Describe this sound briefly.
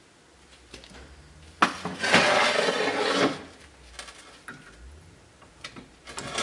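Metal clinks and clatter from a ball joint press and its adapter cups being handled and fitted over a U-joint yoke clamped in a vise.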